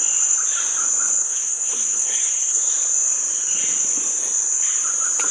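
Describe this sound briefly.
Steady chorus of insects, a continuous shrill drone, with softer scattered chirps and calls underneath.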